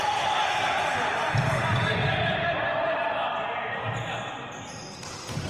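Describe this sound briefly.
Live basketball game sound in an echoing gym: the ball bouncing on the hardwood court amid players' voices calling out on the court.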